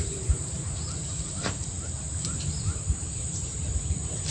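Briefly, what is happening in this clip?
A collapsible umbrella trap (bubu payung) being hauled out of a creek by its rope and set down on the bank, with water dripping off it and scattered rustles and knocks, over a steady high insect drone.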